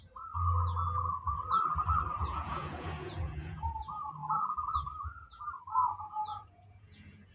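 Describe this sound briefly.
Zebra dove (perkutut) cooing.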